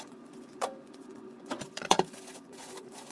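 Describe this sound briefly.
Kitchen knife chopping shiitake mushrooms on a wooden cutting board, in quick runs of crisp taps, over a steady low hum.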